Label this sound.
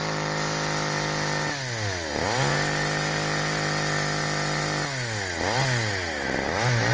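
chainsaw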